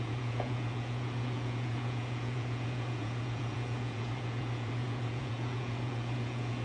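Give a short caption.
Steady low hum over an even hiss, like a fan or appliance running.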